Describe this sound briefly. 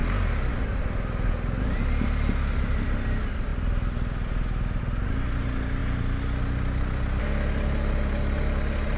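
Motorcycle engine running at low town speed, heard from the bike itself with wind and road noise over it.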